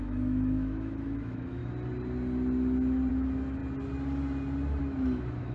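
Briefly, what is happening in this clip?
Bus engine and gearbox heard from inside the passenger saloon while the bus drives: the engine note climbs and drops back at several gear changes.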